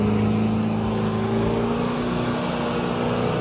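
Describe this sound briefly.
4x4 engines running under load during a winch recovery of a vehicle stuck in sand, the engine note rising and falling slowly.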